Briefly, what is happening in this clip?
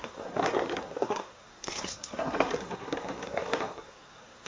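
Irregular bursts of clattering and crackling from small hard objects being handled, a dozen or so with short pauses between them, over the faint steady hiss of a lit gas ring burner.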